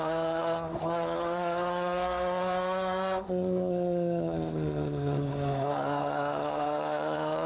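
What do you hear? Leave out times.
Lotus Elise S1 111S's 1.8-litre four-cylinder engine pulling hard, heard from the open cockpit: the revs climb slowly under throttle.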